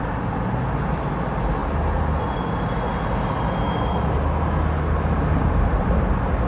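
City street traffic noise picked up by a roof-mounted camera on a moving car: a steady low rumble of engines and tyres, with a faint thin high tone for about a second and a half midway.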